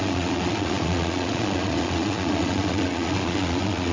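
Tomato chutney sizzling in a wok on a gas stove, a steady hiss, over a steady low hum.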